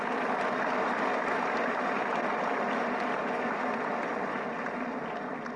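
Audience applauding, a steady clatter of many hands that slowly dies away toward the end.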